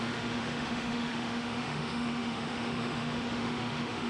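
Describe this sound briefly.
Rotary-cutter straw crusher running steadily: a loud, unchanging machine hum with a constant tone, mixed with the noise of straw being fed in and ground.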